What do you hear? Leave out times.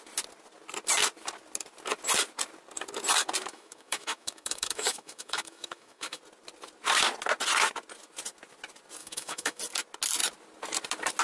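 Knocks and clicks of plywood parts being handled and set in place, with short bursts of a cordless drill driving screws.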